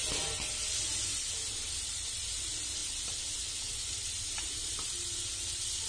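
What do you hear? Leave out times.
Margarine sizzling steadily as it melts in a hot wok.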